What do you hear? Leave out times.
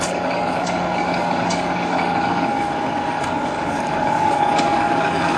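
Small 7¼-inch gauge miniature-railway locomotive running slowly.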